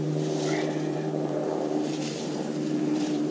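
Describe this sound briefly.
A motor running with a steady low hum throughout, with a few short chirps and clicks over it.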